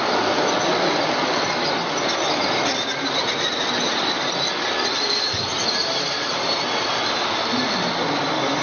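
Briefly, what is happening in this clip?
G-scale model train cars rolling past close by on metal track: a steady rolling rumble of the wheels on the rails.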